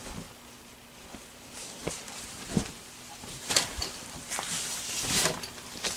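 A large piece of fabric rustling and swishing as it is lifted, folded in half and flapped over a cutting table, in several separate swishes, with a few brief knocks.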